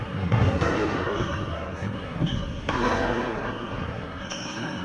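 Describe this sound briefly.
Squash rally.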